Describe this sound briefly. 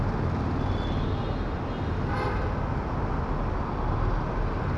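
Ride on a Royal Enfield Classic 350 single-cylinder motorcycle through city traffic, with steady engine, road and traffic noise.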